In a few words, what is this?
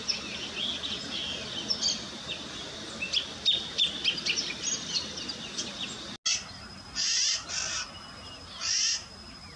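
birds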